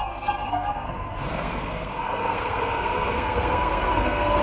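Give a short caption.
Freightliner Class 86 electric locomotives moving off through a station.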